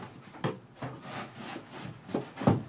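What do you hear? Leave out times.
Knocks, scrapes and rubbing as a small window air-conditioner unit is handled and set into place against wooden framing and a plywood floor.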